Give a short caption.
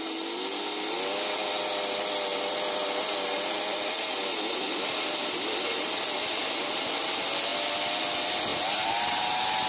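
Homemade saw's washing-machine motor starting up and driving a chainsaw chain: a loud rushing run with a whine that climbs in pitch in steps and wavers.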